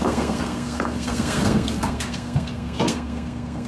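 A hand truck loaded with a glass display case being eased down carpeted stairs: a handful of irregular knocks and clunks, the loudest about three seconds in.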